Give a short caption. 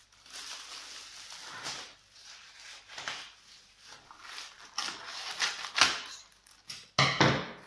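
Plastic wrap crinkling and crackling in irregular bursts as it is snipped with scissors and pulled away by hand, with a brown paper bag being torn and pulled open.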